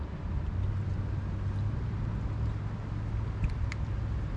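Steady low wind rumble on the microphone, with a few short, sharp clicks near the end from cats crunching dry kibble.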